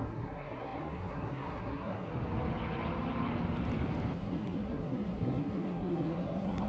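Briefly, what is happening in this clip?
Heavy diesel truck engines running as big semi-trailer transporters drive slowly past, a steady low rumble.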